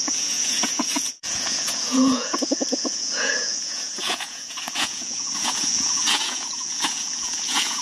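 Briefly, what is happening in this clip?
Insects droning steadily in one continuous high-pitched band, with scattered crackles of dry leaf litter underfoot and from handling in the leaves.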